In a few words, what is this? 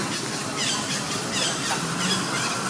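animal calls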